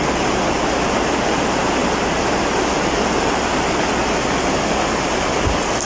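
Steady, even hiss of background noise, with a faint brief rustle about five and a half seconds in.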